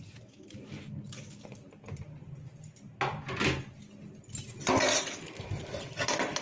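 Glass and metal bangles jingling as a hand mashes boiled potatoes in a stainless steel bowl, with clinks and scrapes against the bowl. It comes in short bursts from about halfway in, the loudest a little past the middle.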